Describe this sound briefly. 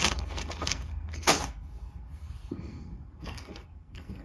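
Clear plastic bag crinkling and crackling as it is handled.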